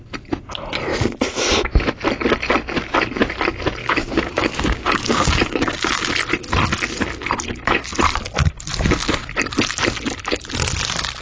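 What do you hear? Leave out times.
Close-miked wooden spoon stirring and scraping rice around inside a king crab's shell, the shell crackling, with chewing and mouth sounds in between.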